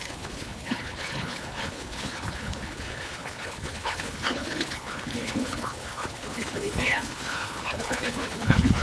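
A pack of dogs playing on a dirt path, faint and scattered, with a few short yelps or whines, and a louder low rumble near the end.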